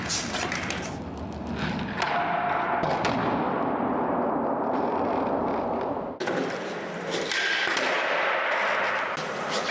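Skateboard wheels rolling on smooth concrete with a steady rumble, broken by about five sharp clacks of the tail popping and the board landing during backside flip attempts.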